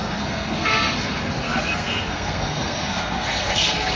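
Outdoor market background: a steady low rumble with faint, indistinct voices, and a short horn-like toot about a second in.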